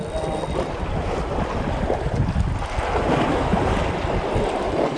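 Waves washing against the rocks of a jetty, with wind buffeting the microphone. The surf grows louder about halfway through.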